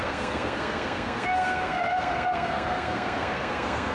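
Steady background noise of a large sports hall with spectators, and a held, steady high-pitched tone, like a long call or horn, starting about one and a half seconds in and lasting about two seconds.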